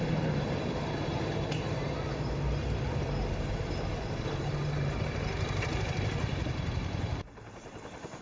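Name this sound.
engine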